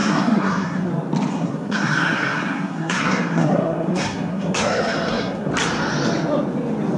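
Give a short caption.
Combat lightsaber duel: a steady electric hum with whooshing swings and frequent sharp clashes as the two blades strike each other, echoing off bare concrete walls.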